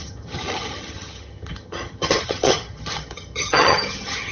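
Knife slicing through packing tape on a cardboard box, then cardboard flaps being pulled open, with a few short clicks and one sharp metallic clink about three and a half seconds in.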